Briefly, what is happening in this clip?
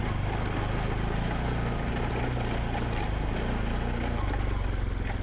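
Motorcycle engine running steadily at an even pitch.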